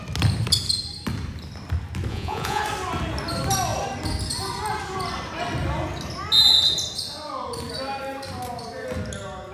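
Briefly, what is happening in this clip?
Basketball game in a large, echoing gym: a ball bouncing on the hardwood floor amid the shouts and chatter of players and spectators.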